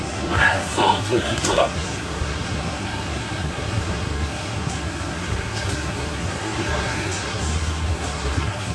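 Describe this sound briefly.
Steady low droning hum.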